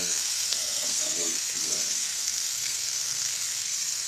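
Diced tomato, onion and green chilies sizzling in a steel frying pan, a steady hiss.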